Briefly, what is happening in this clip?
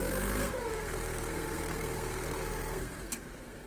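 Mahindra tractor diesel engines running while a rear leveling blade is worked through loose sandy soil.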